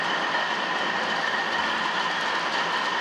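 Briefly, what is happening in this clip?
An 1880s New Haven metal planer's flat-belt drive starting up and running. The pulleys, belts and reciprocating table make a steady mechanical whir with a faint high whine.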